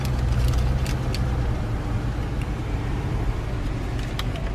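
Low, steady engine and road rumble heard from inside an SUV's cabin as it pulls away, heaviest in the first second and a half. A few light clicks and rustles sound in the cabin.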